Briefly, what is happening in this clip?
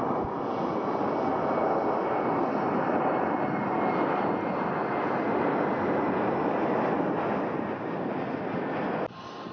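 Airliner engines running loud.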